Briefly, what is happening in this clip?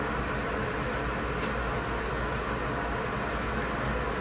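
Steady rumble and hiss inside the carriage of a Taiwan Railway EMU500-series electric commuter train, with a few faint light ticks.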